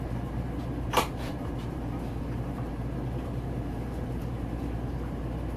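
Yamaha YZ250F dirt bike being kick-started: one sharp knock about half a second in, over a steady low hum, and the engine does not fire. It fails to catch because there is still air in the fuel line after the fuel-pump replacement, and the pump is only powered while kicking.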